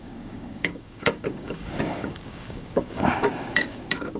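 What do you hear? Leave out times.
A hand tool clicking and scraping on metal as a threaded fitting is wound off the hub of an Autoprop H6 feathering propeller. There are many small irregular clicks.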